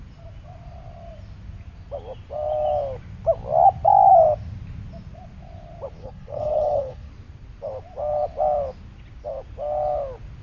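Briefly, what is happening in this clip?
Spotted doves cooing.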